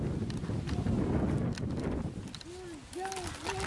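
Wind buffeting the camera's microphone, with handling rustle as the camera is swung around. A few short, low, rising-and-falling voiced notes come in near the end.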